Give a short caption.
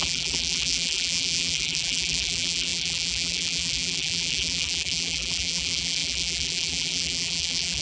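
Dense chorus of summer cicadas: a steady, high-pitched shrilling with a fine rapid pulsing.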